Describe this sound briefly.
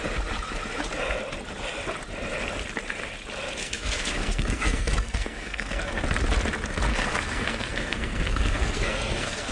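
Mountain bike riding down a rough dirt trail: tyres rolling and skidding over dirt and rocks, with the bike rattling and knocking over bumps. Gusts of wind buffet the camera microphone.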